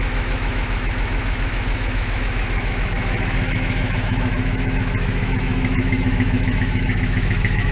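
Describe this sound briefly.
Jeep Tornado 230 overhead-cam inline-six idling steadily and evenly, fitted with a new timing chain and gears.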